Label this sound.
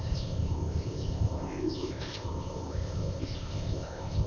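rooster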